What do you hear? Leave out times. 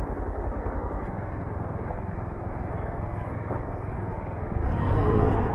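Motorcycle engine running at low revs over road and wind noise.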